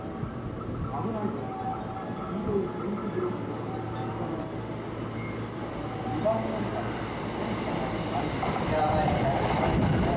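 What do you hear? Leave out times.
A JR West commuter electric train approaching and running in alongside the platform, its rumble growing louder as it comes close.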